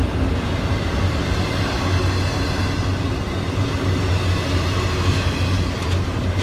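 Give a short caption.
Freight train of autorack cars rolling past, a steady rumble of steel wheels on the rails that holds at the same loudness throughout, with faint high squeals now and then.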